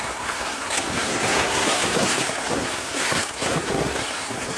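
Water rushing and splashing along the hull of a 1986 Mudhen 17 sailboat as its bow cuts through light chop under sail, with wind buffeting the microphone. The hiss swells and eases unevenly with each wave.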